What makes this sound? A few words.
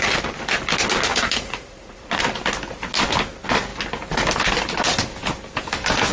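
plastic bag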